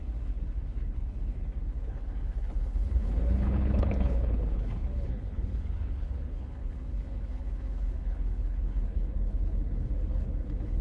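Vehicle engine and road rumble heard from inside the cab while driving slowly, swelling louder for a moment about three and a half seconds in.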